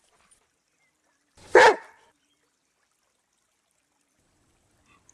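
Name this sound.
dog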